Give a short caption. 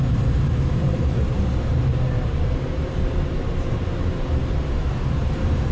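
Running noise heard inside a moving 285 series Sunrise Izumo sleeper train: a steady low rumble with a faint hiss above it.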